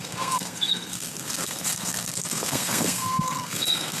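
Galápagos giant tortoises feeding on leaves: soft crunching, crackling and leaf rustling, with two short whistled calls, one about half a second in and one around three seconds in.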